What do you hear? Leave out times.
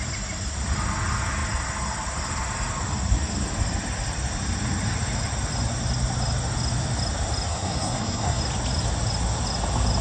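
Crickets chirping in a steady, fast, even pulse, with a low steady rumble underneath.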